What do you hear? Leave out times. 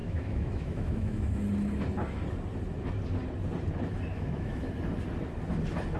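Diesel passenger train running along the line, heard from inside the carriage: a steady low rumble of engine and wheels on the track, with occasional faint clicks.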